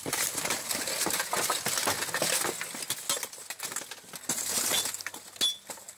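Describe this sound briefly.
Weapons striking steel plate armour, helmets and shields in a buhurt melee.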